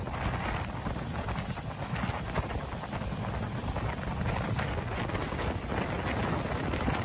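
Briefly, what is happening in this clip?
Wind rushing over the microphone from a fast-moving passenger train, over the steady running noise of the coaches on the track.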